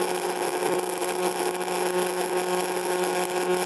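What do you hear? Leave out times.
Aluminum MIG (GMAW) welding arc with the heat turned up during the bead.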